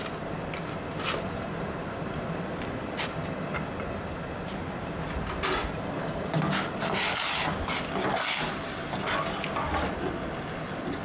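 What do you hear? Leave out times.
Salted water heating in a steel pot on a stove: a steady low background with faint clicks.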